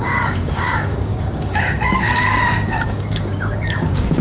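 Rooster crowing: a few short notes in the first second, then one long held note about two seconds in.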